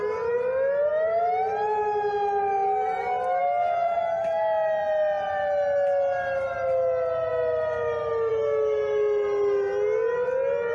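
Outdoor civil-defence warning siren sounding a tsunami warning. Its wail rises over about two seconds, falls slowly for about eight, then rises again near the end, with other copies of the same wail overlapping slightly out of step.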